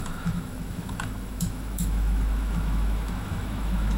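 A few scattered clicks from a computer mouse and keyboard, over a low steady hum.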